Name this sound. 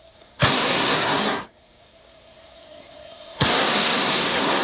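balloon burner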